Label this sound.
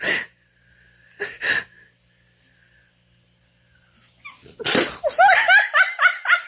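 laughter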